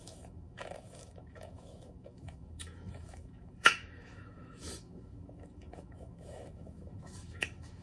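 Eating sounds: quiet chewing with a few small clicks, and one sharp click about three and a half seconds in.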